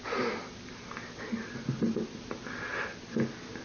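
A person's sniff or sharp breath just after the start, followed by a few short, low vocal sounds and breaths from the people in the conversation.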